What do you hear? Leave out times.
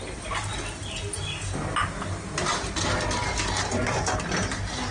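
Steel utensils clinking and scraping: a steel scoop knocking against a steel plate of sesame seeds.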